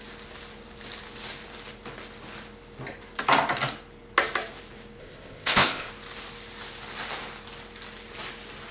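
Plastic wrapping crinkling as it is pulled off a cardboard box, with three sharp clatters a little past the middle of hard objects knocking on a glass-topped table.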